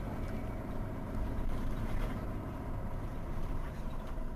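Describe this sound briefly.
Rear-mounted engine of a Mercedes-Benz Citaro bus idling at a standstill. It runs steadily.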